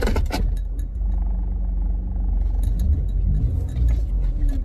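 Low, steady rumble of a car running, heard from inside the cabin, with a brief sharp click just after the start.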